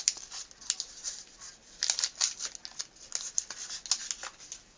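Small plastic packaging crinkling and rustling in hands, in irregular bursts of sharp crackles, as the bagged pieces of a Mini Brands capsule toy are handled and opened.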